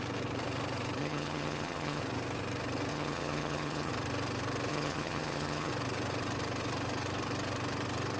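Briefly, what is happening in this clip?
Steady mechanical drone with a low hum of several fixed tones that holds unchanged throughout.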